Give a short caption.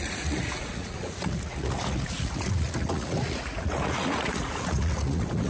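Wind buffeting the microphone in uneven gusts on a small boat at sea, with low rumbling and occasional knocks from the boat and water.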